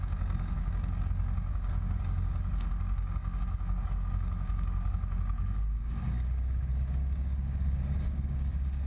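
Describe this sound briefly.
Piper PA-15 Vagabond's small air-cooled flat-four engine and propeller running steadily at low power, heard from inside the cabin.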